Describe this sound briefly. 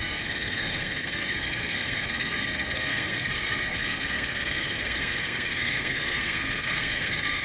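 Toy monster truck driving at constant speed.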